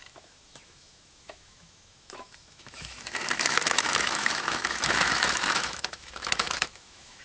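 Eggs tumbling into a woven wicker basket, a dense run of clattering and rustling that starts about two and a half seconds in and lasts about four seconds.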